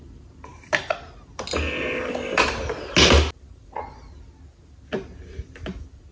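Handling at a countertop Nespresso machine: aluminium coffee capsules clicking against each other and a ceramic mug knocking on a stone counter. A run of separate clicks and knocks with a short scraping rustle, the loudest knocks about two and a half to three and a half seconds in.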